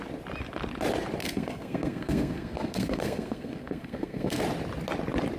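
Aerial fireworks going off in a rapid, irregular string of bangs and crackles, some near and loud, others distant.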